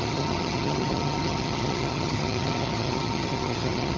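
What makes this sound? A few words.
diesel train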